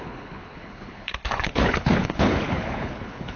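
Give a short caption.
Aerial fireworks display: a dense, continuous barrage of shell bursts and reports.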